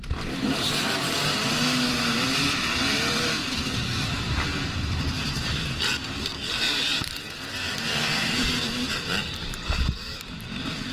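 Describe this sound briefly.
2014 KTM XC-W 250 two-stroke dirt bike engine.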